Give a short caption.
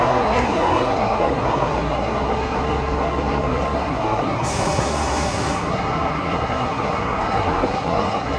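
A Sheffield Supertram, a Siemens-Duewag articulated light-rail car, passes close by on street track.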